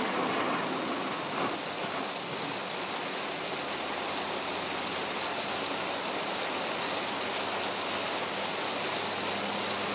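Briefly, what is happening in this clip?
Heavy rain pelting a car's roof and windshield, mixed with tyres running through standing water, heard from inside the cabin as a steady rushing noise.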